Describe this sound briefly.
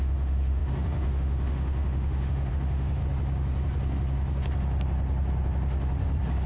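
Scania OmniLink CL94UB city bus on the move, heard from inside the passenger cabin: a steady low engine drone with road and tyre rumble.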